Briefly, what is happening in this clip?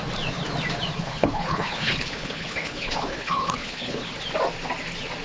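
Chickens in the background.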